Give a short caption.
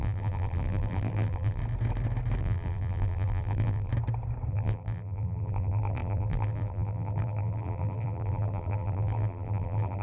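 Steady low rumble and wind noise picked up by a handlebar-mounted GoPro Hero 4 on a moving bicycle: tyre and road vibration carried through the mount, with a few knocks from bumps in the road.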